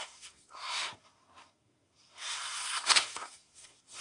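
Paper rustling as the page of a hardcover picture book is turned by hand: a couple of soft swishes, then a longer rustle about halfway through that ends in a sharp snap of the page.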